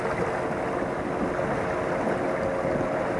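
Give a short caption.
Wind on the microphone and small waves lapping at the shoreline, a steady rushing noise.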